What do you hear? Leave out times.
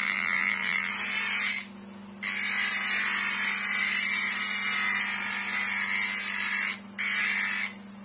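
Mountain goat horn being ground against a spinning abrasive wheel: a loud steady hiss over the motor's constant hum, broken by several brief lifts.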